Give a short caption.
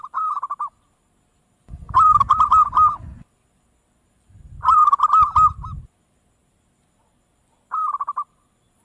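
Zebra dove (perkutut) cooing.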